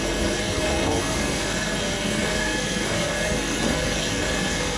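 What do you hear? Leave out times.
Kitchen handling sounds as a pizza cutter wheel is rolled through a sheet of puff pastry on baking paper.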